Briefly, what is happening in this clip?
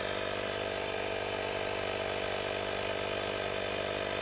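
AstroAI A220B 12 V portable piston compressor running steadily under load, pumping up a car tire with a constant motor hum.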